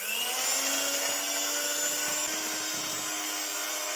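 Electric hand mixer switched on, its motor whine rising as it spins up, then running steadily as the beaters whip flour into cake batter in a plastic bowl.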